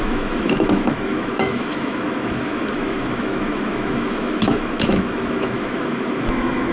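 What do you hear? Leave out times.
Light clicks and knocks of a coffee scoop against a stainless mesh coffee filter, and of the filter knocking on its glass carafe as it is shaken to level the ground coffee.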